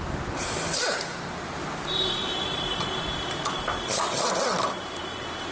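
Tools working on the timing gear bolts of a motorcycle engine: short bursts of metallic clicking and scraping, a quick run of them about three and a half to four and a half seconds in, with a steady high whine coming in about one and a half seconds in.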